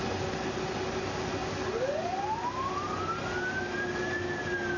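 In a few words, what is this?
siren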